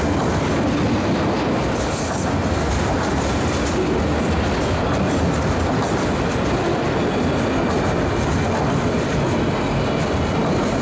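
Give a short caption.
Loaded autorack freight cars rolling past at close range: a loud, steady rumble of steel wheels on rail, broken by scattered sharp clicks and rattles.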